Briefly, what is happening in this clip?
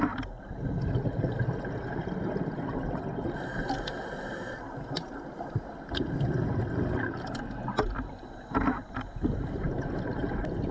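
Scuba diver's regulator breathing underwater.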